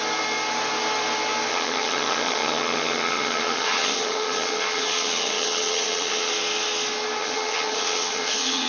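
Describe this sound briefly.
Foam-cutting CNC router (PhlatPrinter MKII) running a cut at 200 inches per minute: the spindle whines steadily. Underneath it.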